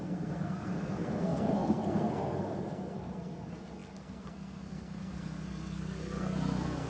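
Engine noise from passing motor traffic: a steady low hum with a rumble that swells and fades twice, about one and a half seconds in and again near the end.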